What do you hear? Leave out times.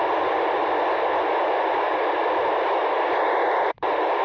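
Steady hiss of an FM radio receiver with its squelch open, tuned for the PO-101 satellite's downlink, with no voice coming through.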